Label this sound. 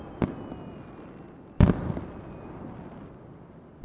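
fireworks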